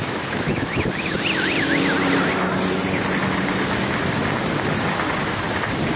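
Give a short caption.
Wind rushing over a skier's action-camera microphone during a downhill run, mixed with the hiss and scrape of skis on packed snow.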